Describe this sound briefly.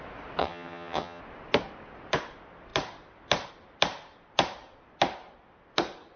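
A steady rushing noise stops suddenly.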